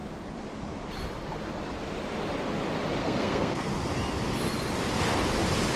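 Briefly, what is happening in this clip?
Ocean surf: small waves breaking and washing up a sandy beach, with wind rumbling on the microphone.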